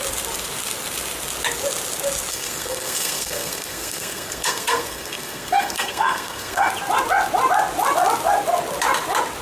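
Metal kebab skewers clinking sharply against a metal tray, a quick double click about halfway through and again near the end. Over the last four seconds a bird calls in a quick run of short repeated notes.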